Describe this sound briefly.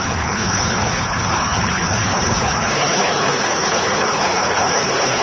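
Crickets chirring in a steady, high-pitched, unbroken trill.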